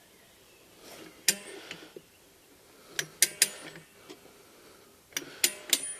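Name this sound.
tire changer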